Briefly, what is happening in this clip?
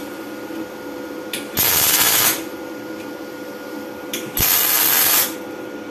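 MIG welding torch laying short spot welds on the steel hex drive coupling of an industrial blender.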